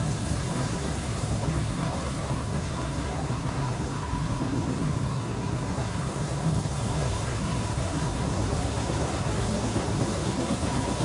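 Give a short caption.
Coffee bean briquette machine, a two-head extruder fed by a screw conveyor, running under load and pressing out 30 mm briquette rods. A steady, heavy mechanical drone with a faint steady whine above it.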